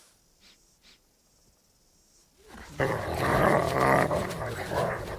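A Bigfoot creature's loud, rough growling roar that breaks in suddenly about three seconds in, after near silence with faint rustling.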